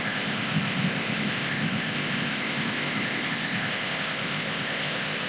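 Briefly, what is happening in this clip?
Three Osterizer kitchen blenders running together on the 'whip' setting, a steady motor whine, whipping water-and-coolant-additive mixtures into foam.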